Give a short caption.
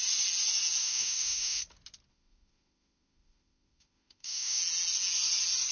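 Multiplier fishing reel being wound in against a hooked fish.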